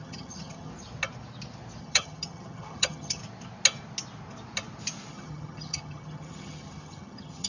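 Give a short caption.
Sharp, irregular metallic clicks of a wrench working the nuts as the king pin kit is tightened onto the steering knuckle of an Isuzu Elf truck.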